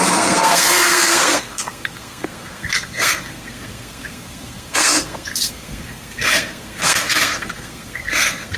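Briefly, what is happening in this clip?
The electric drive of a LEGO model truck, two LEGO L motors geared 1:1, whining as the truck drives across a wooden floor.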